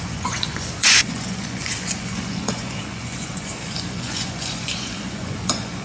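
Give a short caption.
Kitchen prep sounds: strawberries tumbling and knocking into a glass bowl.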